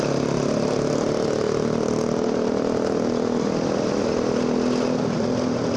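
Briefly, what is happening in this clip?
Motorcycle engine running under way in city traffic.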